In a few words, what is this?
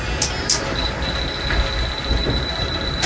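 camera shutter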